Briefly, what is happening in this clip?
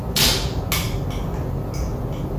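X-Acto blade knocking resin-printed doll shoe soles off a 3D printer's metal build plate: four sharp clicks as the blade strikes the plate and the parts pop loose.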